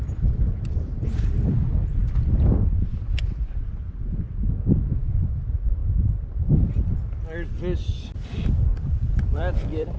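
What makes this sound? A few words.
wind noise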